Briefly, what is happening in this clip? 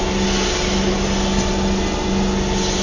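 Milking parlour's milking machine running while the clusters milk the cows: a steady hum with a constant tone, and a few faint hisses.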